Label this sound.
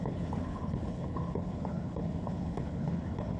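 soccer ball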